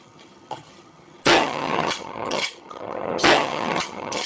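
Shotgun firing buckshot: two loud blasts about two seconds apart, the first about a second in, each followed by shorter, sharper knocks.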